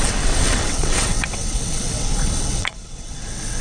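Steady rushing hiss of a gas camping stove burner heating a kettle. A single sharp click comes near three seconds in, after which the noise is much quieter.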